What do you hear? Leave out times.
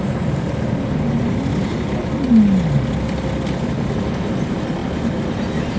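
Caterpillar C13 ACERT diesel engine of a 2007 MCI D4500CL coach, heard from on board. It runs loud with a high whine over it.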